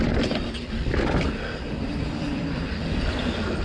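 Mountain bike's knobby tyres rolling fast on a concrete path, with wind rushing over the handlebar-mounted microphone. Two louder rough bursts come in the first second and a half, then the noise settles into a steadier rumble.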